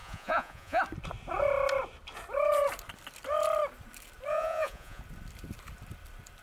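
Goats bleating: about six calls roughly a second apart, the first two short, the last four longer and steady in pitch.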